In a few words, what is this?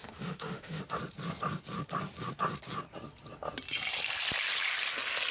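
frying fish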